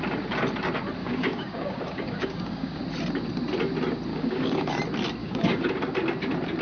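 Mini excavator running, its engine a steady drone under irregular metallic clanks and rattles.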